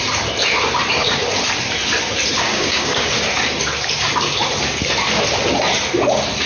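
Piglets sucking and chewing on a person's fingers: a run of wet slurping and smacking mouth sounds, with one louder short sound about six seconds in.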